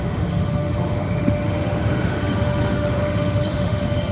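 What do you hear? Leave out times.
TGM6A diesel-hydraulic shunting locomotive running under load as it slowly hauls a freight train of open wagons, a steady low engine rumble with a constant hum over it.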